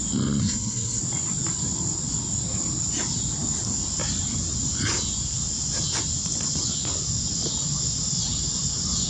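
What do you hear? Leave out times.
A dog chewing a squeaky plush toy.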